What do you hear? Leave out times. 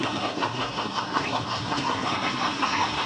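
Model freight train running away from the microphone: the Bachmann J11 model locomotive's Wheeltappers DCC sound decoder playing its steam and train sounds through its speaker, with a rhythmic clatter that fades as the train goes.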